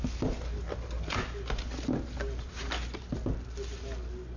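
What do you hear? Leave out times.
Plastic shrink wrap being torn and peeled off a trading-card box: a run of crinkling and crackling.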